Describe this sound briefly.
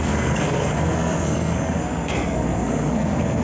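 Mie goreng sizzling in a steel wok.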